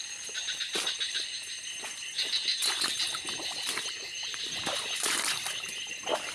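Night insect chorus, crickets and other insects trilling steadily and high. Scattered rustles and snaps of someone pushing on foot through undergrowth break in, loudest about five seconds in.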